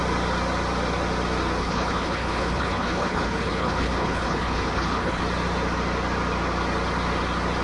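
Honda IGX800 EFI V-twin engine running steadily while driving the pressure-washer pump as a surface cleaner is in use; for now it holds its speed under the load without bogging.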